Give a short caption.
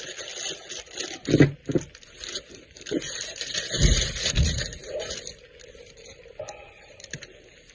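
Clear plastic wrapping crinkling and rustling as a watch is pulled out of it by hand, with irregular sharp crackles.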